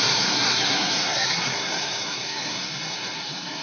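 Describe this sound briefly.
Passing road traffic.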